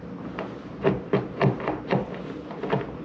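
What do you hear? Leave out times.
Small metal and plastic parts of a Grohe shower trim being fitted by hand onto the valve stem: a run of irregular light clicks and taps.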